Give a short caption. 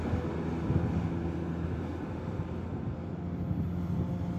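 Diesel engine of a Komatsu long-reach excavator running steadily as the boom lifts and swings, a low even drone.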